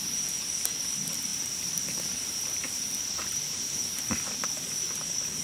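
Steady high-pitched drone of insects, with faint chewing and a few small clicks, and one short mouth smack about four seconds in.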